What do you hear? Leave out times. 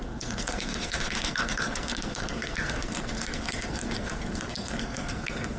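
Stainless-steel wire whisk beating eggs in a glass bowl: rapid clinking and tapping of the wires against the glass.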